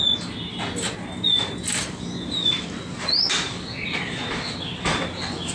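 Small caged birds giving short, high chirps about once a second, with one louder rising chirp about halfway through, among scattered sharp clicks.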